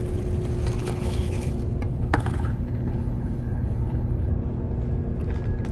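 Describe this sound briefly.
Cat eating wet food from a stainless steel dish, with scattered small clicks of chewing, lapping and bowl contact over a steady low background hum.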